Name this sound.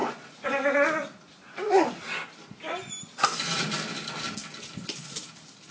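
dog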